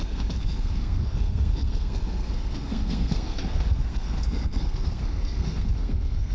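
Koleje Mazowieckie Stadler Flirt electric multiple unit running into the station, a steady rumble of the train on the rails.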